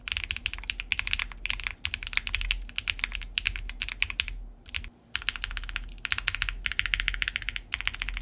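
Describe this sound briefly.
Fast, continuous typing on a Space65 R3 gasket-mount 65% custom mechanical keyboard fitted with stock, unlubed KNC Keys Red Jacket switches.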